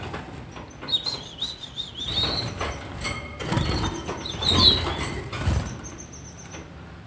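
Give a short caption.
Canary chicks begging while being syringe-fed.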